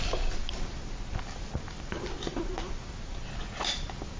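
Hockey trading cards handled and slid against one another: faint scattered clicks and soft rustling, with one sharper tick about three and a half seconds in.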